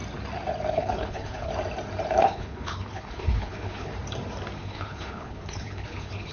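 Red wine pouring from a glass bottle into a stemmed wine glass, a steady stream splashing for about two seconds and ending a little louder. A dull knock follows about a second later.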